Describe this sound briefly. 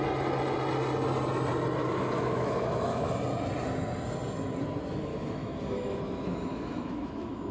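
Low-flying fixed-wing airplane passing overhead.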